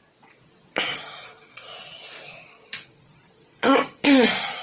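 A woman coughs twice, loudly and close to the microphone, about four seconds in. Before that there are a few faint rustles and a click.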